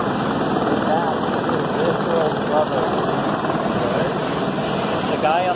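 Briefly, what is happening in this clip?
Steady roar of a flash-flooded desert creek rushing over rocks, mixed with the running rotor and engine of a rescue helicopter hovering over the canyon.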